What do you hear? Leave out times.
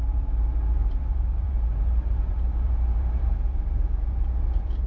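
Cabin sound of a 1998 VW Jetta TDI driving along: the 1.9-litre turbo-diesel running at about 1,800–1,900 rpm under the steady low rumble of the road.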